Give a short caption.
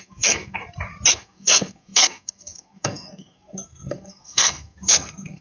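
Short squirts from an aerosol can of cleaner sprayed onto a dirty, carbon-fouled throttle body: seven quick hissing bursts.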